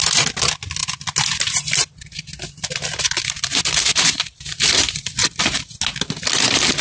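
A small paper sachet rustling and crinkling in the fingers as it is opened and shaken out over a bowl of flour, in irregular papery crackles.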